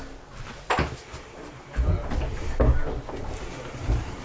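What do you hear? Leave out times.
A series of sharp knocks and clicks from the yacht's cabin joinery being handled, such as a door or locker opening and closing.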